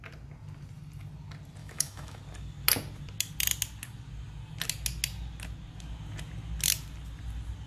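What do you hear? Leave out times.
Scattered metallic clicks and clinks as a 17 mm spark plug socket and a wrench are fitted and worked onto a motorcycle spark plug, over a low steady hum.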